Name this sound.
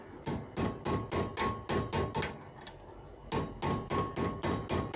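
hammer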